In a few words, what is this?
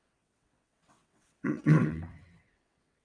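cough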